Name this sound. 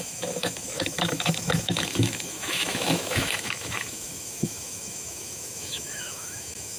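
air rifle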